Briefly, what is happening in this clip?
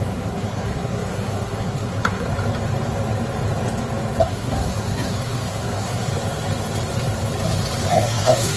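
Raw chicken pieces dropped one at a time into a hot pot of sautéing garlic, onion and ginger.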